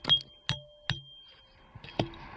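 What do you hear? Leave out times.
Small hand pick scraping and chopping into hard, stony dump soil.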